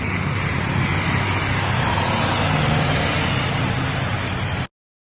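A motor vehicle engine running steadily, with a low even drone, that cuts off abruptly just under five seconds in.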